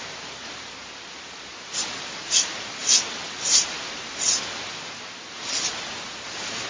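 George Wostenholm IXL 7/8 straight razor scraping through lathered stubble: five short strokes about two-thirds of a second apart, then two more after a brief pause, the last one fainter.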